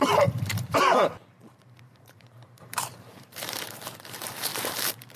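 Someone eating tortilla chips: crunchy bites and a crisp bag crinkling, in several short bursts from about three seconds in.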